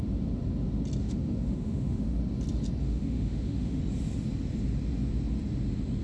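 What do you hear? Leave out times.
Steady, deep cabin rumble of an Airbus A321neo in its climb after takeoff, engine and airflow noise heard from inside the passenger cabin.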